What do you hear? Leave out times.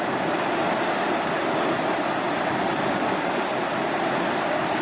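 Water rushing and churning as it pours out through the bottom sluices of closed lock gates into the channel below, a steady, unbroken rush: the lock chamber is being emptied to lower a boat.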